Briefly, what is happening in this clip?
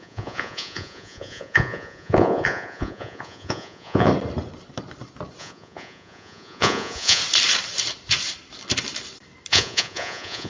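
Wooden rolling pin rolling out dough on a metal worktop: an irregular series of knocks and clatters as the pin and hands strike the metal.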